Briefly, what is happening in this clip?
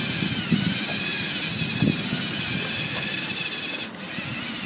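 Lego Mindstorms EV3 tracked robot driving.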